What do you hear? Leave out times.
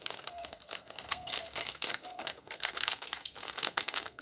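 Plastic packaging crinkling and crackling in the hands as a small pack of paint tubes is turned over and handled, in irregular quick crackles throughout.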